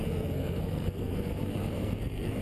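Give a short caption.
Sport bike engine running at speed under a steady rush of wind and road noise, heard from the bike itself.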